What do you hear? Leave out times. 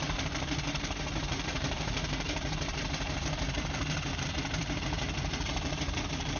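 Steam traction engine running as it tows, a steady rumble with hiss of steam.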